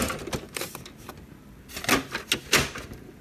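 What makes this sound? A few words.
printer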